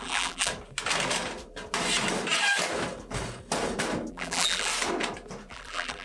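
Thin sheet-copper sink being worked by hand: irregular thunks and a wobbling metallic rattle as the sheet flexes under a metal straightedge pressed across its bottom, with scraping of the metal on the copper. The sound fades near the end.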